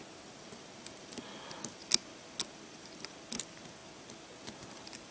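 Lock pick clicking against the pin tumblers inside a rusty brass Abus 85 padlock as it is picked: a handful of small, irregular clicks, the sharpest about two seconds in.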